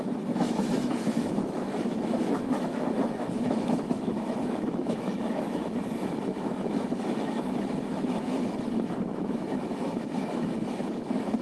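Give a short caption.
Passenger train running along the track, heard from aboard a coach: a steady rumble of wheels on rail with scattered clacks.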